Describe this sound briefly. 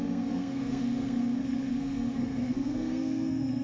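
TBS Discovery Pro quadcopter's brushless motors and propellers buzzing loudly, heard from the camera on board. The pitch wavers up and down as the throttle changes in flight.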